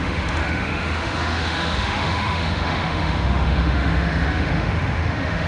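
Loud, steady machine rumble with a few faint, steady whining tones above it, beginning abruptly at the start.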